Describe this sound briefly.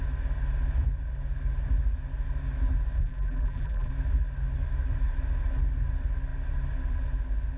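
John Deere 6430 Premium tractor heard from inside its cab while driving on the road.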